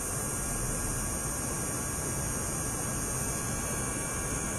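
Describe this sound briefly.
Small electric motor-driven liquid-circulation pump running steadily with a low hum and thin high-pitched whine, circulating water through tubing.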